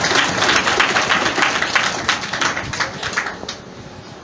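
Audience applause: many people clapping, dense and loud at first, then dying away about three and a half seconds in.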